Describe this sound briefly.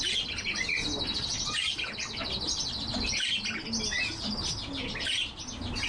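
A room of many caged songbirds chirping and calling together.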